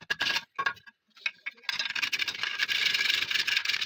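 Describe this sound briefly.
Flat hand file scraping back and forth along the edge of an AKM magazine clamped in a bench vise, in long runs of strokes broken by several abrupt short silences.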